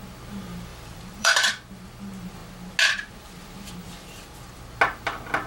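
Sharp metallic clinks from a screwdriver and small screws being handled against a CD player's metal chassis while the T20 screws holding the drive mechanism are undone. Two loud clinks about a second and a half apart, then a quick run of lighter clicks near the end.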